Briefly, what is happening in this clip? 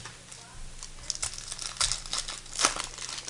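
Trading-card pack wrappers being torn open and crinkled.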